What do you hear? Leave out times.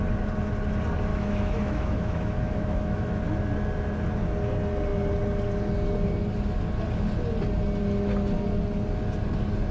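Inside the driver's cab of a city bus moving through traffic: a steady low running rumble with several constant whining tones over it.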